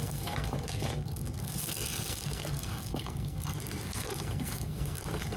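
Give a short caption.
Rolled diamond painting canvas with its clear plastic cover film being unrolled and smoothed flat by hand: soft crinkling and rustling of the plastic.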